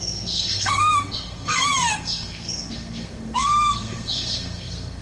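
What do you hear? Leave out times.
Baby macaque crying.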